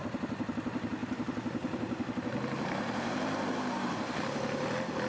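Quad bike (ATV) engine running close by with a rapid, even pulse, then revving up about three seconds in as the quad drives down into a muddy water hole.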